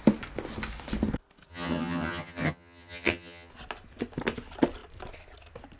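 Packing tape on a cardboard box being cut and pulled open: scraping and crinkling of tape and cardboard, broken by several sharp clicks and taps.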